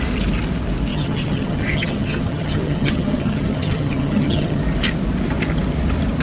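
A person chewing pieces of steak sandwich filling picked up by hand, with faint scattered wet clicks and smacks of the mouth, over a low steady hum.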